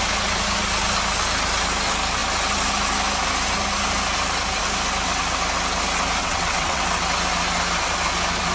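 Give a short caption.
Diesel engine of an Isuzu Giga FVZ self-loader truck running steadily while the truck stands jacked up on its hydraulic outrigger legs with the deck tilted down.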